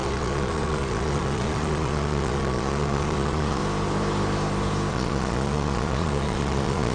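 Aquarium equipment running steadily: a low electrical hum with a hiss of air bubbles and water trickling from the overhead filter.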